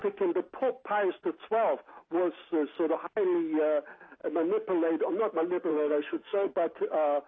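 One person talking without pause, in a thin, narrow voice as over a telephone line.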